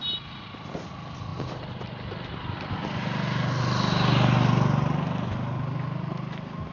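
A motor vehicle passing on the road: its engine and tyre noise grow louder to a peak about four seconds in, then fade away. A short, high beep sounds just after the start.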